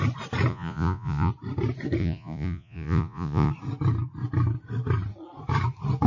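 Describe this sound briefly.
Male lion roaring.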